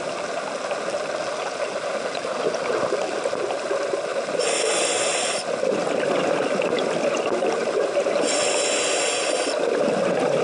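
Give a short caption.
Underwater sound from a diver's scuba regulator.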